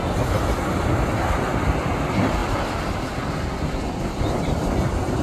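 Wind buffeting the microphone over the steady roar of a twin-engine jet airliner flying low overhead.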